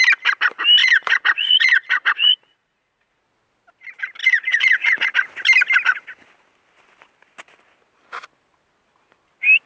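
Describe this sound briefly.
Grey francolin calling in four long bouts of rapid, repeated shrill notes with short pauses between them.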